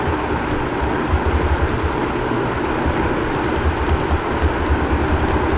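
Steady low background rumble, with a scatter of faint, quick clicks at the computer starting about half a second in.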